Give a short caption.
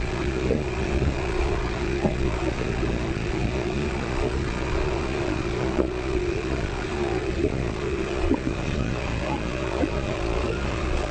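Outrigger boat's engine running steadily under way: a constant hum over a low rumble, with wind buffeting the microphone.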